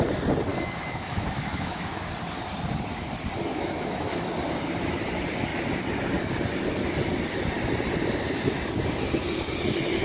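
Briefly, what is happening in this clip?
Long Island Rail Road M9 electric multiple-unit train passing at close range, a steady rumble of steel wheels on rail with louder surges now and then as the bogies go by.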